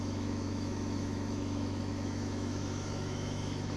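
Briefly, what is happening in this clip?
Wahl KM-series electric dog clipper running with a steady buzzing hum while clipping a small dog's coat.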